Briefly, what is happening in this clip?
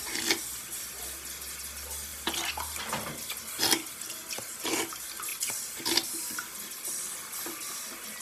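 Bathroom tap running into the sink, with a dozen or so sharp knocks scattered through it.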